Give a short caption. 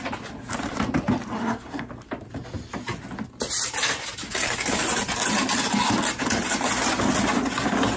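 Cardboard gift box being handled.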